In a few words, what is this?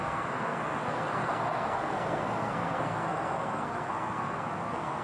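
road traffic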